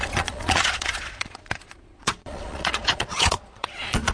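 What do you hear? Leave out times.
A car tyre rolling over and crushing hard plastic toys and sticks of chalk: bursts of sharp cracks and snaps, with a steady low rumble between the bursts.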